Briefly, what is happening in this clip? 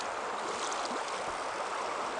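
A shallow river running over a gravel riffle: a steady, even rush of water.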